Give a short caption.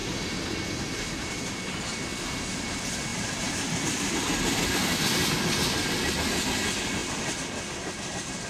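Freight train tank cars rolling past: a steady rumble of wheels on rail.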